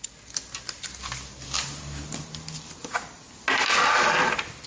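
Light clicks and taps of small wooden game pieces and playing cards being handled on a table, then a louder rustling scrape lasting about a second, about three-quarters of the way through.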